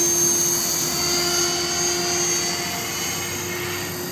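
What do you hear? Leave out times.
Align T-Rex 450 Pro electric RC helicopter flying: a steady high whine from the motor and gears over the hum of the rotor.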